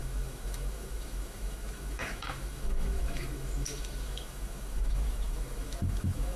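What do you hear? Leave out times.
Small, sparse metallic clicks and taps as the parts of a disassembled euro cylinder lock, its pins, springs and plug, are handled by hand and with tweezers. About five sharp clicks stand out, irregularly spaced.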